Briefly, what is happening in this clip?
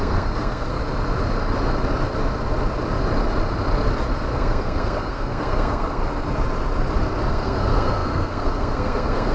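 Honda 400X motorcycle under way at a steady speed: its parallel-twin engine runs beneath a constant rush of wind noise over the camera microphone.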